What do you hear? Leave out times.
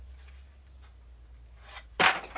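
A few separate sharp knocks and clatters, as of pallet boards being handled, in three groups.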